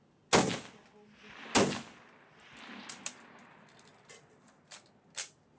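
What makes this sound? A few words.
rifle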